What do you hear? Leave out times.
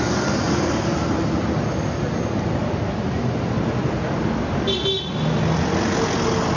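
City street traffic: cars and buses passing one after another in swells, their engines' notes falling as vehicles go by. A short horn toot sounds among them.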